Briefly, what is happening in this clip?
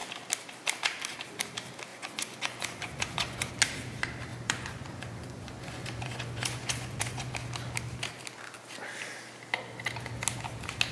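Hand screwdriver tightening screws into a freshly made plastic part on a heavy-duty angle grinder: a run of small, irregular clicks and ticks as the driver turns and is regripped. A low steady hum comes and goes underneath.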